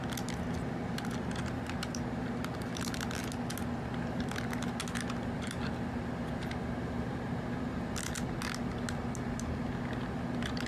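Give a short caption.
Small plastic clicks, snaps and rattles of a vintage G1 Hot Rod Transformers toy being folded into car mode by hand, parts clicking into place at irregular moments.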